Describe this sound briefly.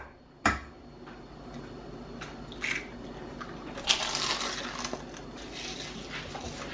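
Hands mixing raw chicken drumsticks, rice and eggs in a stainless steel bowl.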